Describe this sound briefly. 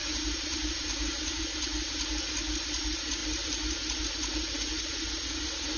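AnkerMake M5C 3D printer running a print.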